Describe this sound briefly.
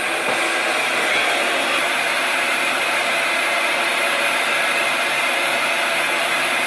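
Handheld electric heat gun blowing steadily, with a low motor hum under the rush of air.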